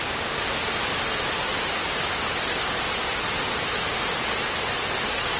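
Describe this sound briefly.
Steady rush of a waterfall and mountain stream, an even hiss of falling and running water.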